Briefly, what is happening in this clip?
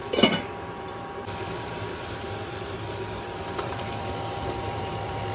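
Potatoes and tomatoes sizzling steadily in a pan on an induction cooktop, over the cooktop's steady hum and faint whine.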